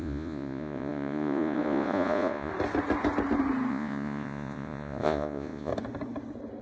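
Lamborghini Huracán's V10 revving hard as it accelerates past, its pitch rising, then crackling and popping from the exhaust as the revs fall. A couple of sharp pops follow, and the engine fades as the car pulls away.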